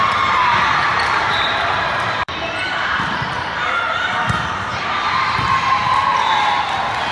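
Indoor volleyball rally sounds: ball contacts and players calling out on a gym court. The sound drops out for an instant about two seconds in, at a cut between rallies.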